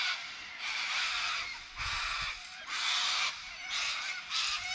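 Loud, harsh, screeching bird calls, repeated about five times, each lasting roughly half a second to a second.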